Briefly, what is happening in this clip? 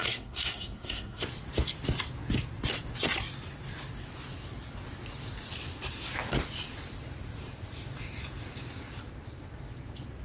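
Hand digging in dry soil.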